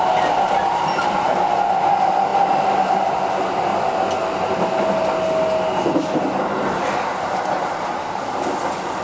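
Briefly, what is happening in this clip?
Keikyu 1000 series electric train running, heard from inside the car: a steady rumble of wheels on rail with a traction-motor whine. The whine holds.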